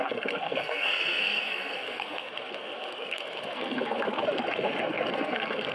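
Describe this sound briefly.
A scuba diver breathing through a regulator underwater.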